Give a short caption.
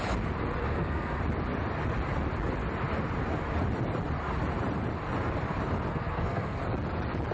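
City street traffic: vehicle engines and tyre and road noise, with wind buffeting the microphone.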